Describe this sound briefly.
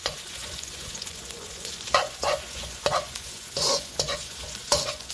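Sliced red onion and ginger sizzling in hot oil in a pan, with a spatula scraping and knocking against the pan as they are stirred.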